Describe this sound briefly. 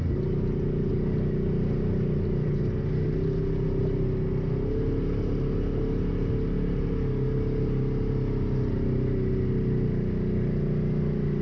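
Side-by-side UTV engine running steadily, heard from inside the open cab while the machine crawls along a trail.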